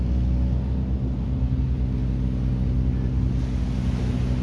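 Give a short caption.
A boat's engine running steadily, with a low hum over the wash of the sea.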